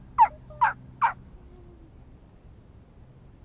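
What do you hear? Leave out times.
Puppy barking in short, sharp, high yaps: a single yap.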